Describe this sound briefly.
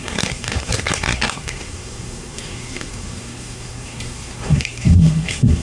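Plastic sauce sachets crinkling as they are squeezed and crumpled out over the food, in two spells of rapid crackles.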